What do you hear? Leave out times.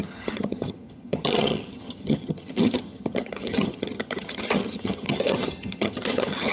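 A cardboard filament box being opened by hand.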